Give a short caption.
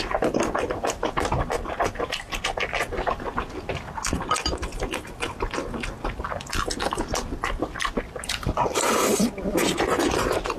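Close-miked chewing of soft oden skewers soaked in chili oil: many wet mouth clicks and smacks throughout.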